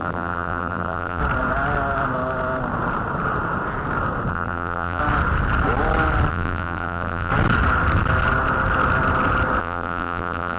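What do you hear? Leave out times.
Dirt bike engine revving up and down as it rides a dirt track.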